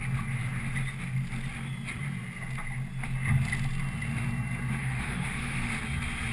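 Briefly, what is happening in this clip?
A boat motor running steadily with a low hum and a steady hiss.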